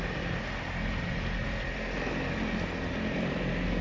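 Small outboard motor on a fishing kayak running steadily, driving the kayak across choppy water.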